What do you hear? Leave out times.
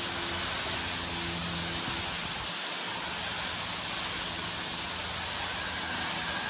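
PDQ LaserWash M5 touchless car wash spraying water from its travelling overhead arm onto a car: a loud, steady hiss that switches on suddenly and holds, over a low hum.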